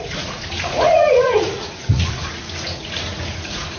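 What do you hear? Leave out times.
Hand-held shower running steadily into a bathtub, the water splashing over long hair as it is rinsed.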